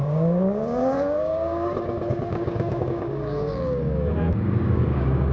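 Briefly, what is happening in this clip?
Modified car engines revving hard, their pitch climbing and falling again and again as the cars pull away.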